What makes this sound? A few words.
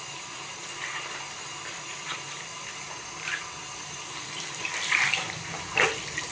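water tap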